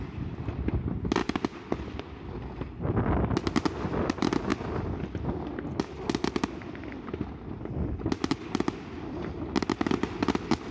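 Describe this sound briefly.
Fireworks display.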